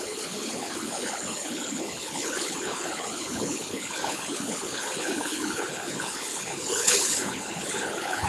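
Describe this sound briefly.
Shallow rocky stream running, with a few brief splashes as people wade through the water.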